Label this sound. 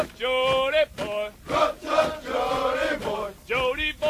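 cadence chant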